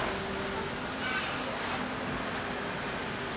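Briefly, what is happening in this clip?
Backhoe loader's diesel engine running steadily while its rear bucket digs a street trench, with several sharp knocks and scrapes of steel on soil and stones.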